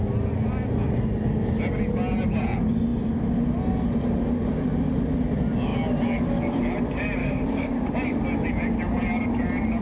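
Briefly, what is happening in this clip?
A pack of late model stock cars' V8 engines droning together on pace laps in double file.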